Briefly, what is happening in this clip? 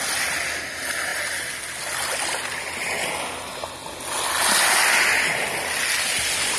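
Small waves lapping onto a pebble beach.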